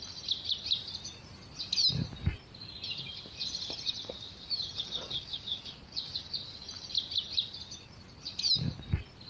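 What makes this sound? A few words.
bird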